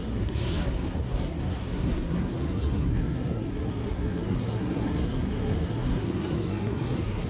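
Steady low wind rumble buffeting the microphone, with sea surf washing on the rocks. A brief hissing surge comes about half a second in and another near the end.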